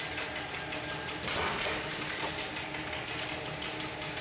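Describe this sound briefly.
Tee bar roll forming machine running steadily with a few fixed tones.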